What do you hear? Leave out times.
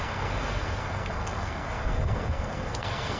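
Wind rumbling on the microphone, with a few handling bumps.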